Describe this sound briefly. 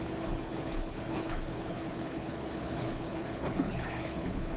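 Steady rumbling room noise with a constant low hum, with a few faint knocks now and then.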